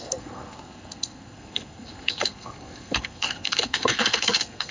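Typing on a computer keyboard: a few scattered keystrokes, then a quick run of keystrokes from about three seconds in as a sentence is typed.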